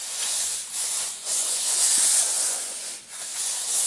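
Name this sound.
fabric scratching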